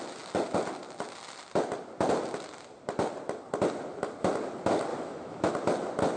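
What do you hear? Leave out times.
Fireworks going off in a dense, unbroken barrage.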